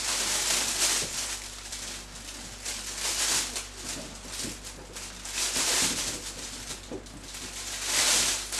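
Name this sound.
plastic bag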